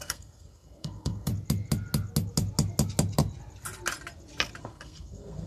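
Light clicking and tapping of thin bamboo sticks and small wooden parts being handled and fitted by hand: a quick run of about six clicks a second for a couple of seconds, then a few scattered clicks.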